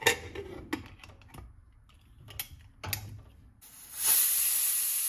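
Several sharp clicks and knocks of a cooking pot and its lid, then a loud steady hiss for about a second and a half that cuts off suddenly.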